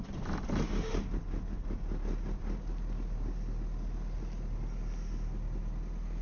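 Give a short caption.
A few clicks.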